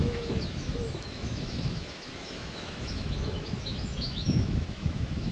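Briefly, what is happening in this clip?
Countryside birdsong.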